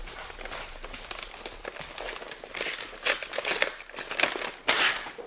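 Plastic mailer bag and paper envelope rustling and crinkling as they are handled and opened, in uneven spurts with the loudest crackle about five seconds in.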